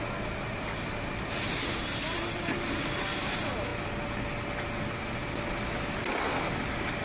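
Large fire burning through wooden furniture shops, with a steady rushing noise. A spell of hiss begins about one and a half seconds in, and one sharp crack comes about six seconds in.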